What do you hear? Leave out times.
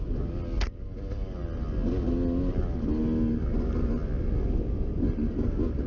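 A 1995 Honda CRE 250 two-stroke enduro motorcycle being ridden, its engine revving up and down as the rider works the throttle, the pitch rising and falling throughout.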